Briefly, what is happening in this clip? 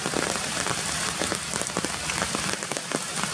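Rain falling on the forest canopy: a steady hiss of rain hitting leaves, with many individual drops heard as sharp ticks.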